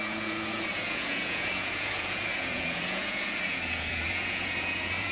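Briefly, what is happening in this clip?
Mitsubishi Fuso 220 PS diesel truck engine working hard at low speed under load on mud, its pitch stepping up and down with the throttle, with a steady high whine above it.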